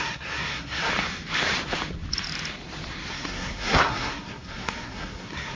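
Fly line rasping as it is stripped in by hand through the rod guides, a series of short pulls. About three and a half seconds in comes one sharper, louder swish as the rod is lifted and the line tears off the water to set up a Spey cast.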